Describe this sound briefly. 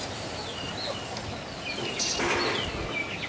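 Small birds chirping faintly in the background.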